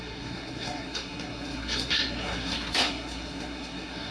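A few light metallic clinks and clanks, the loudest about three seconds in, from a hoist chain and engine metal as an engine hanging on a chain hoist is eased into the engine bay. A steady low hum runs underneath.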